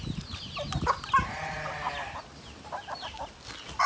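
Chickens clucking, with scattered short high cheeping calls. About four seconds in, a rooster starts crowing loudly.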